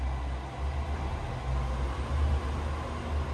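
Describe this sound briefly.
JR West KiHa 40 and KiHa 47 diesel railcars drawing into the platform: a steady low diesel engine rumble with wheel-on-rail noise, growing louder as the cars roll past.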